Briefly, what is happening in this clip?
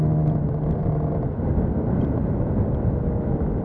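Lambretta scooter's two-stroke engine running on the road.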